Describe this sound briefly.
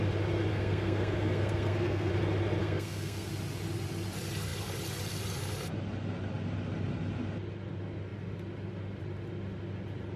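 Steady low hum of a running kitchen appliance.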